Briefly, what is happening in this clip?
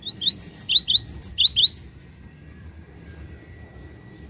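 Cinereous tit singing.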